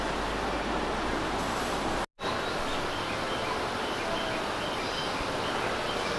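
Ambient noise of a busy railway station platform, a steady hubbub with no single sound standing out, broken by a brief drop to silence about two seconds in.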